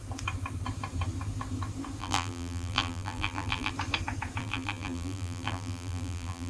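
Mechanism of a large wall-mounted flip clock clicking as it turns over to the next minute: a quick run of small clicks, about six a second for some five seconds, with a couple of louder clicks among them, then a few single clicks.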